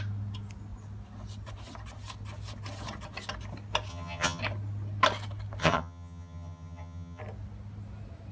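Hands unscrewing and lifting off the plastic air filter cover of a Briggs & Stratton mower engine to bare the carburetor: rubbing and scraping on the housing, then a few sharp plastic clicks and knocks about four to six seconds in, the last two the loudest. A steady low hum runs underneath.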